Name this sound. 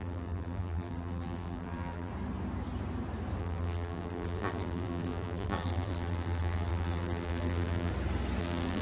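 traffic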